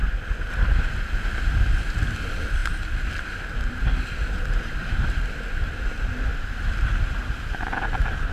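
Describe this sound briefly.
Rushing water and wind as a Dragonfly trimaran sails fast through choppy water, with spray hitting the boat and the wind buffeting the microphone.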